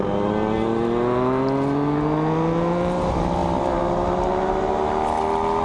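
Triumph Daytona 675's three-cylinder engine pulling hard under acceleration, its pitch rising steadily, over wind rush on the bike-mounted camera.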